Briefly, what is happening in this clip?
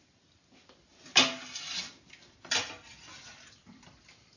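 A metal spoon clanking and scraping against a stainless steel pot while cooked broccoli rabe is scooped out into a serving bowl.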